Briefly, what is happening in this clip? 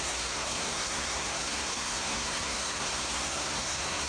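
Steady rush of water from a small garden waterfall, mixed with rainfall, an even hiss with no breaks or changes.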